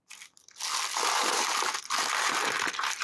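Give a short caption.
A few light plastic clicks and taps from the clear plastic toy ball.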